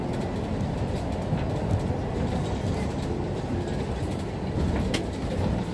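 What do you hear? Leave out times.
Mercedes-Benz Citaro C2 city bus under way, heard from inside the cabin: a steady low rumble of engine and road noise.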